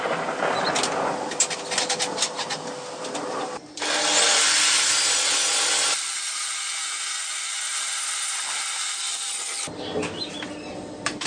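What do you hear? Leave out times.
A string of short workshop sound clips with abrupt cuts between them: power tools cutting and shaping wood.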